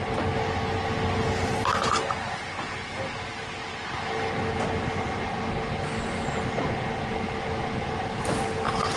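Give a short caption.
Steady faint room hum, broken by a few sharp clicks and knocks from plastic paint cups and a plastic spoon being handled on the work table.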